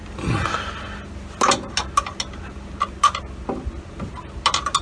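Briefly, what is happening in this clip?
Hand tools working on a truck's engine from underneath: scattered light metallic clicks and clinks of a wrench on bolts and brackets.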